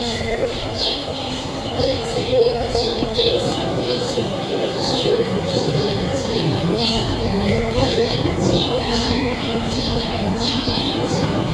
Paul-Lincke-Ufer, Berlin, Deutschland - Morning Birds at Landwehrkanal
Birds and a few humans in an early, summerly Berlin morning. An extended recording with different kinds of birds at different times, sparrows the loudest in the mid part.